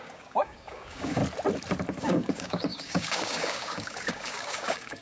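Kayak paddle splashing and churning the water beside a plastic kayak, in a run of irregular strokes and sloshes, busiest from about a second in to about four seconds in.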